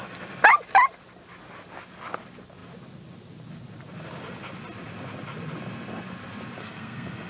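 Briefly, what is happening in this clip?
A dog barking in short, high-pitched yips, some single and some in quick runs of two to four.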